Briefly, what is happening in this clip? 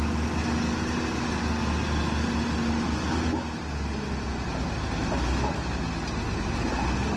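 Heavy diesel earthmoving machinery running steadily.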